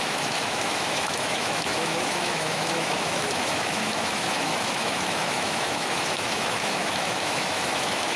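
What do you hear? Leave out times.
Steady rain falling: an even, unchanging hiss.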